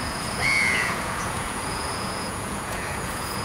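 Outdoor ambience of insects calling steadily in high, even tones, with one short high note about half a second in.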